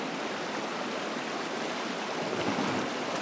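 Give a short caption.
Ocean waves breaking and washing up a beach.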